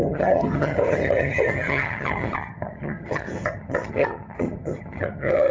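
Two women laughing hard, with water splashing near the start as one lifts her face out of a bowl of water.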